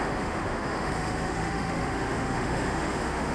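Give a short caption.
Go-kart's small petrol engine running loud and steady at racing speed, recorded onboard, its pitch rising and falling as the kart goes through the corners.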